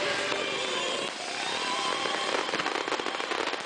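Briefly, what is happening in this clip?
Fireworks display: aerial shells bursting.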